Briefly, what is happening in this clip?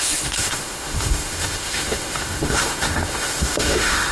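Paper handling: a few scattered light clicks and rustles as a sheet of paper is slid aside and a page of a small book is turned.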